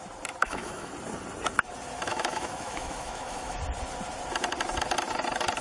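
A giraffe browsing, with sharp snaps and crunches of twigs and leaves as it strips and chews them. The snaps are scattered at first, then come in quick rattling runs about two and a half seconds in and again from about four and a half seconds in.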